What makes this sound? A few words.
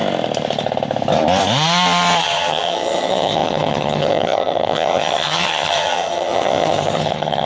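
chainsaw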